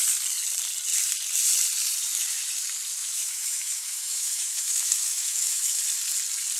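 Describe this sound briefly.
Meat sizzling in a frying pan over a wood fire.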